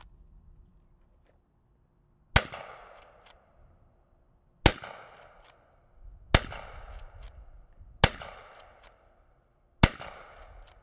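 Winchester 1892 lever-action rifle chambered in .45 ACP fired five times, roughly two seconds apart. Each shot has a short trailing echo, and smaller metallic clicks of the lever being worked fall between the shots.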